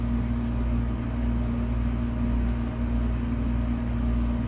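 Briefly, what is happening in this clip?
A steady, unchanging low hum with a constant tone, like a running appliance or motor.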